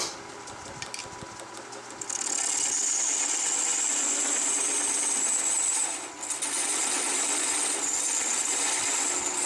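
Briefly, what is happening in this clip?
Wood lathe spinning a square, curly-grained blank while a turning gouge roughs it to round.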